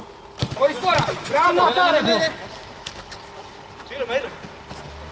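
Men's voices calling out for about two seconds, with a single sharp thud about half a second in.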